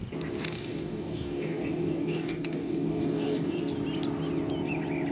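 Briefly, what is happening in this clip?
Small birds chirping in the background.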